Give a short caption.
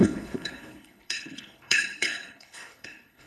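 Metal spoons and forks clinking and scraping against plates and a glass serving bowl as several people eat, in a quick irregular run of short, sharp clinks.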